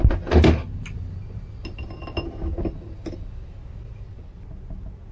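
Metal tools and parts being handled at a stopped mini lathe: a sharp knock, a brief scrape, then a few light metallic clinks with short rings.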